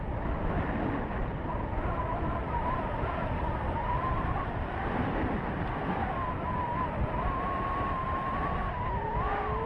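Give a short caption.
Stealth Bomber electric bike speeding downhill, with heavy wind rush on the helmet camera's microphone. Over it runs a high whine from the bike that wavers up and down in pitch with speed.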